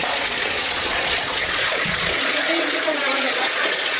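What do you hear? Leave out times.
Bathtub tap running, water pouring into the tub as it fills.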